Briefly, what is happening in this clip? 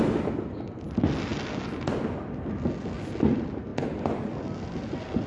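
Aerial fireworks bursting: about half a dozen sharp bangs at irregular intervals, over a continuous background of overlapping pops and rumble from many fireworks going off.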